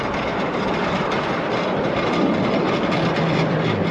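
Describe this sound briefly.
Strong wind buffeting the microphone over a plow truck's engine running, the engine faintly rising and falling underneath.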